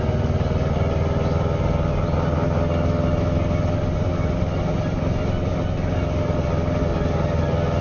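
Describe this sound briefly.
Kawasaki Ninja 650 parallel-twin engine running steadily at low road speed, heard from the rider's seat.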